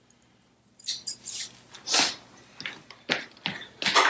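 Quilt-top fabric rustling and swishing in several short bursts as it is handled and shifted over the quilt batting, starting about a second in and loudest about halfway through.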